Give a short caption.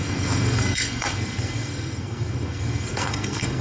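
Metal transmission parts and hand tools clinking and clattering as an automatic transmission is taken apart: many separate sharp metallic clinks over a low steady hum.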